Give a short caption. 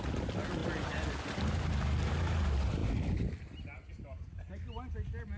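Can-Am Renegade 1000 XMR ATV engine running stuck in deep mud water, revving in repeated surges as the quad is throttled and pushed to work it free.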